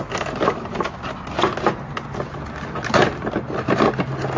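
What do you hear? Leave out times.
Hard plastic parts of a toy camper clicking and knocking irregularly as it is handled and pulled open.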